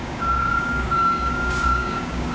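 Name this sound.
backup alarm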